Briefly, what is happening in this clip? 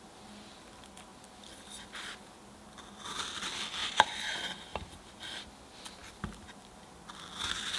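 Knife cutting fresh strawberries on a wooden cutting board: soft slicing and scraping through the fruit, with a few sharp clicks as the blade meets the board.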